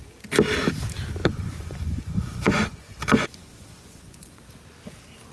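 A few sharp chopping knocks: four strong ones spread over about four seconds, with weaker taps between them.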